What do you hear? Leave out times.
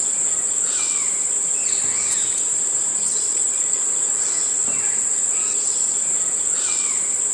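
A steady, high-pitched insect drone from a chorus of crickets or cicadas in grassland.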